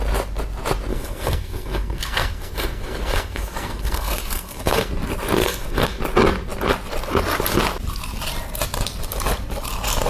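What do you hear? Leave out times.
Close-up biting and chewing of brittle pink frozen frost ice: dense crisp crunches and crackles throughout, with a few sharper, louder bites standing out.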